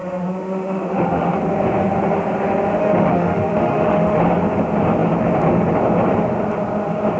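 Electric tram running on rails: a steady rumble and rattle of wheels and body under a wavering motor whine, heard through an old recording that sounds dull.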